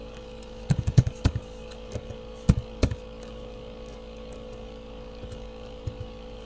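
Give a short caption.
Steady electrical hum with several fixed tones, broken by short clusters of sharp clicks from computer keys and a mouse as an equation is typed.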